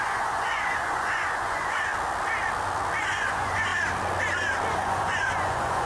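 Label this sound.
crow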